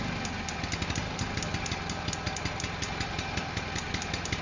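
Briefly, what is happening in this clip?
An engine running steadily, with rapid, even ticks over a low hum.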